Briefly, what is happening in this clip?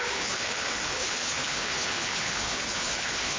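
Steady rain falling on rooftops and a wet street, a dense even hiss.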